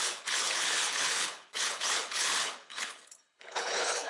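Cordless reciprocating saw running in about four short bursts, its blade sawing through the rubber of an old lawn tractor tire next to the steel rim; it stops a little before the end.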